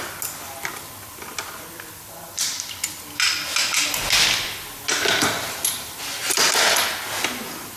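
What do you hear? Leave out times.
Socket wrench on an extension loosening the bolts of a motorcycle's rear brake caliper.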